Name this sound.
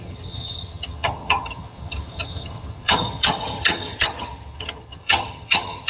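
metal parts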